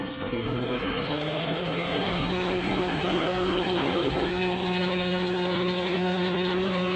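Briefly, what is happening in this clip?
Airflow rushing over the onboard camera of a Bixler 2 RC plane in flight.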